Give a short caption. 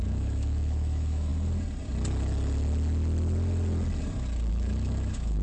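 Polaris RZR side-by-side's engine running and revving up and down under load while rock crawling, heard from inside the open cab. A deep rumble runs throughout, with a few sharp knocks and rattles from the machine working over the rocks.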